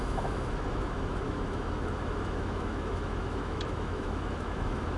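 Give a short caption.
Road noise of a car at highway speed, heard from inside the cabin: a steady low rumble of tyres and engine.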